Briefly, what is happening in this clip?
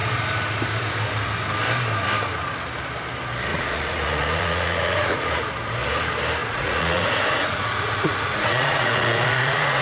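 Suzuki Samurai's engine revving up and falling back again and again as it crawls over sand mounds.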